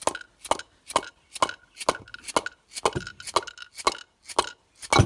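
Dead-blow mallet striking the end housing of a Myers 2.5 HP pump motor, a steady run of about a dozen knocks, roughly two a second, each with a short ring, with a few harder blows close together near the end. The blows drive the housing off the motor's rotor and drive shaft.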